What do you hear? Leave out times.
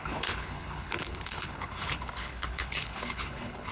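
Chef's knife splitting a spiny lobster on a wooden cutting board: separate sharp knocks and cracks as the blade goes through the shell and hits the board.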